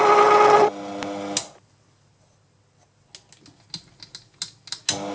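Proxxon PD 250/e mini lathe running with a straight knurling wheel pressed into a brass bar, then shutting off about half a second in and running down. A few light clicks sound in near quiet, and the lathe starts up again near the end.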